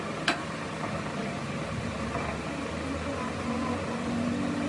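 Two sharp metal clinks close together near the start, the second louder, as a steel bearing is set down on a metal workbench among hand tools, over a steady workshop hum.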